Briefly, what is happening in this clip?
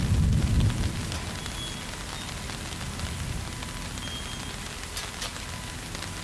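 Steady rain with rolls of thunder.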